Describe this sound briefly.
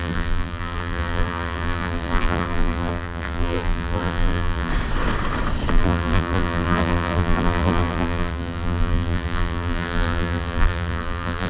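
Mountain bike riding fast down a loose, rocky dirt trail: steady crunch of the tyres over gravel and stones, with many small clicks and rattles from the bike, under a low rumble of wind buffeting the action camera's microphone.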